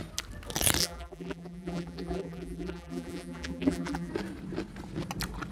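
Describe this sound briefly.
Close-up crunching of a raw cucumber being bitten and chewed.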